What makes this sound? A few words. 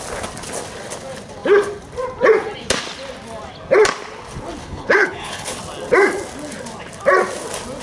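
dog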